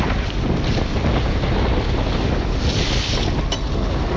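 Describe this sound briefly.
Wind buffeting the microphone over open sea, with waves splashing against the side of the boat.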